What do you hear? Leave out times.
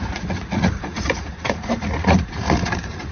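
Plastic dashboard trim bezel being worked down over the instrument cluster: scattered light clicks and rubbing of plastic on plastic.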